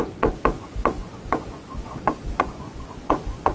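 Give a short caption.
Stylus tapping and clicking on the glass of an interactive touchscreen board while handwriting words.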